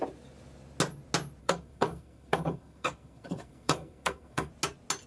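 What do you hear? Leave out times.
Claw hammer striking a large screwdriver driven into a fiberglass engine hatch to pry out its wet balsa core.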